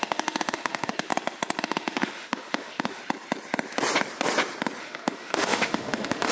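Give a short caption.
Raccoon Pro Line 'Destroyers' 164-shot compound firework cake firing.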